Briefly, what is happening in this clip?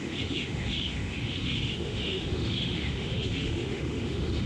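Outdoor ambience of small birds chirping and twittering over a steady low background rumble.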